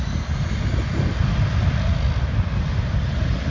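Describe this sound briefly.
Widebody jet airliner's engines at high power on the runway.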